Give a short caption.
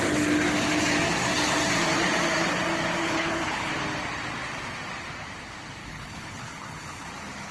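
Road traffic on wet asphalt.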